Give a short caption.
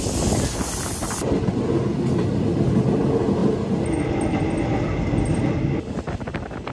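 Diesel-hauled passenger train running along the track, heard from beside a carriage at an open window: a steady rumble of wheels on rails with wind noise.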